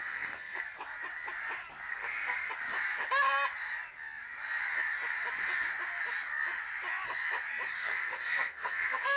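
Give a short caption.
A hen and a crow fighting: hen clucking and squawking and crow cawing.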